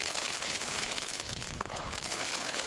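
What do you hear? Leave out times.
Aerial firework burning as it climbs, giving a continuous hissing, crackling spark trail that swells and eases in surges.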